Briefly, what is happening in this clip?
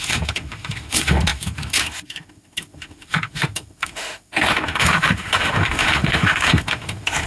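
LEGO Technic plastic parts handled and pressed together by hand.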